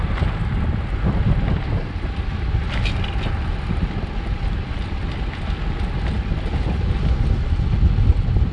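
Wind rushing over the microphone as a cross bike coasts downhill on asphalt, a steady low rumble with a few light clicks about two and a half seconds in.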